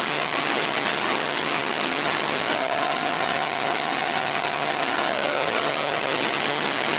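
Steady roar of whitewater churning in the hole at the foot of a 20-foot waterfall. About two and a half seconds in, a long high-pitched tone cuts through, held for a couple of seconds before sliding down in pitch.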